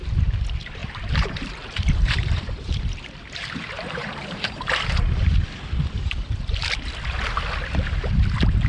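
Wind buffeting the microphone with a steady low rumble, and small waves slapping and splashing irregularly against a kayak hull on open sea.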